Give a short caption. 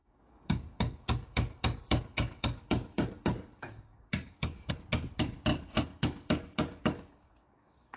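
A hammer driving mushroom-plug insulation fixings into the wall.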